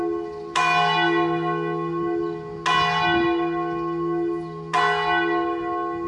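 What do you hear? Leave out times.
The large tenor bell, cast by Lera, swinging full-circle in the Italian 'distesa' style.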